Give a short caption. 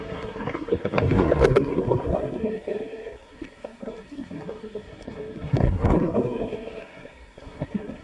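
Scuba diver breathing underwater, heard through an underwater camera.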